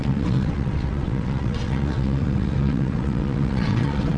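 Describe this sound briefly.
Steady low rumble of a moving car heard from inside the cabin: engine and road noise.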